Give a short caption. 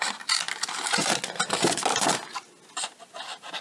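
Scissors cutting through cardstock in a series of snips.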